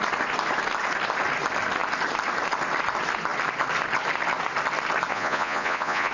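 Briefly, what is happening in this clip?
An audience applauding steadily with dense, sustained clapping.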